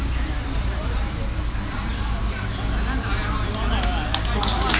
Missionary, Bird sound, Traffic sound
18 April 2017, ~11:00